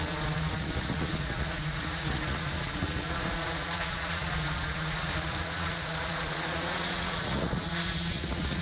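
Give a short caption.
X650 quadcopter's electric motors and propellers buzzing steadily, picked up by the camera on the craft itself.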